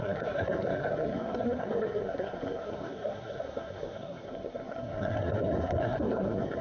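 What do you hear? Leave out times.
Underwater bubbling and gurgling of scuba divers' exhaled breath from their regulators.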